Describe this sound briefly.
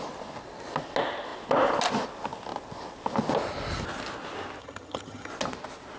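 Plastic kick panel being pried out of a truck's footwell: a string of sharp clicks and snaps as its retaining tabs pop and some break off.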